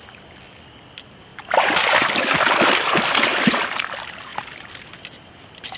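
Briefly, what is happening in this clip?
A striped bass thrashing and splashing in shallow water as it is held and handled, in two loud spells.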